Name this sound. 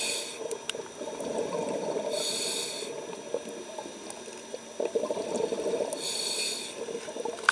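scuba regulator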